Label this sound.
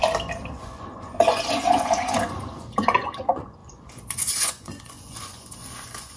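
liquid pouring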